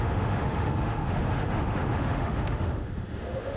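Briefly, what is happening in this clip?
Onboard sound of a Pro Boat Zelos 48 RC catamaran converted to a brushless motor on 10S, running fast: the motor's high whine over heavy water and wind rush.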